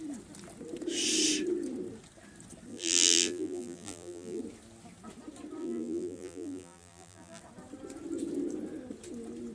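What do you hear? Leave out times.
A flock of domestic pigeons cooing, low coos overlapping one after another. A few short rustling hisses cut in.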